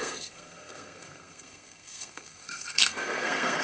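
Handling noise from the rubber head straps of a British Light Anti-Gas Respirator being pulled tighter to reseal the mask, with one sharp click about three seconds in followed by a soft hiss.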